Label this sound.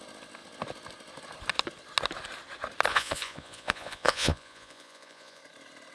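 motorcycle engine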